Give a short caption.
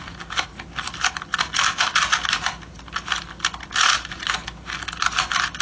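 Plastic 2x2 Rubik's cube being turned rapidly by hand.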